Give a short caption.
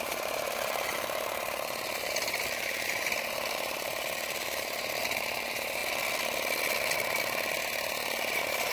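Earthwise 3.6-volt cordless shrub shear, hedge-trimmer blade fitted, running steadily. Its small electric motor drives the moving top blade as it cuts through thick shrub branches.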